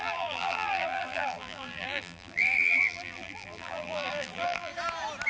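A referee's whistle is blown twice, each a short, steady, shrill blast of about half a second, roughly three seconds apart. Players and spectators are shouting throughout.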